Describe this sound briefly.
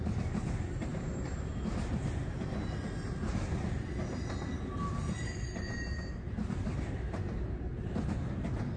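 Double-stack intermodal freight train rolling past close by: a steady heavy rumble and clatter of wheels on rail.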